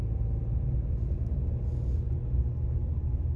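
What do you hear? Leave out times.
Engine and road noise inside a moving car's cabin: a steady low rumble, with scattered light clicks and rattles.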